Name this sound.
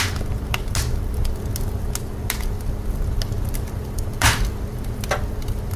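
wood fire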